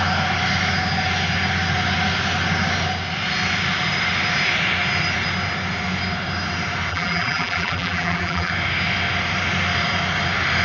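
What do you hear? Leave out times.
Small drone's electric motors and propellers whining steadily in flight, the pitch wavering a little as the throttle changes.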